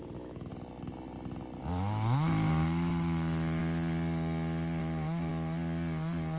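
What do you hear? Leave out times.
Gas chainsaw idling.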